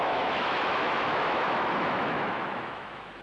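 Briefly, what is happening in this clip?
Crash-test carriage driven down its track by a linear induction motor: a loud, sustained rushing noise.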